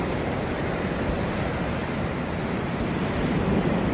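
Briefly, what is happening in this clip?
Ocean surf breaking over shoreline rocks.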